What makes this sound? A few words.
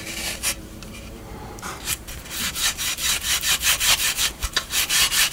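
rag rubbing wood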